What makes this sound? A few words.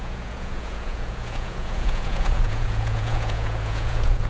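boat engine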